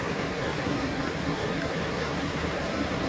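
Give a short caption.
Dense, unbroken chorus of night insects, heard as an even trilling hiss, over a low steady hum.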